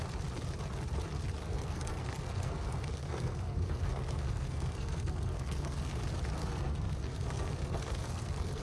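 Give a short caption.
Heavy downpour drumming steadily on the car's roof and windshield, heard from inside the cabin, over a low steady rumble of the car rolling along the flooded road.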